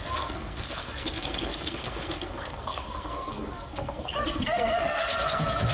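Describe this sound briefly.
Domestic pigeons around a backyard loft: wings flapping as a bird flies about, with scattered bird calls and high chirps in the background.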